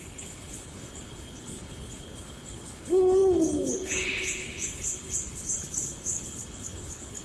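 Eurasian eagle-owl giving one deep hoot about three seconds in, dropping in pitch as it ends, followed a moment later by a short hoarse rasping call. Crickets and other insects chirp high-pitched in quick pulses.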